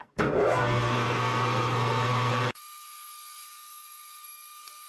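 Metal lathe starting up and running, its spindle and chuck turning, with a steady low hum. About two and a half seconds in the sound drops suddenly to a quieter, steady high-pitched whine.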